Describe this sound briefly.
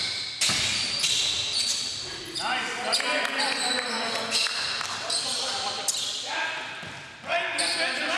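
Basketball being dribbled on a gym's hardwood floor during play, with players' voices calling out. The sounds echo in the large hall.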